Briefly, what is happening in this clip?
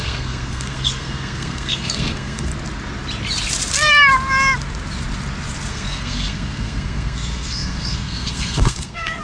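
A black cat purring steadily close to the microphone while its head is stroked.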